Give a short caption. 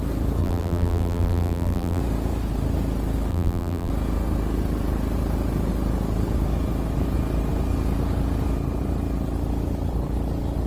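ATV engine running steadily as it breaks trail through fresh snow, an even drone with no change in speed.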